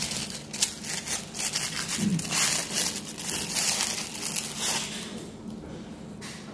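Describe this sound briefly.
Crinkly wrapping rustled and crumpled by hand as an ophthalmic lens is unwrapped.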